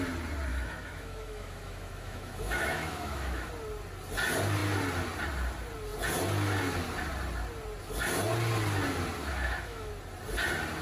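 Volkswagen Beetle engine revved in about six short blips, roughly every two seconds, with a strange rattling from inside the catalytic converter on each rev, which the mechanic says means the catalytic converter must be replaced.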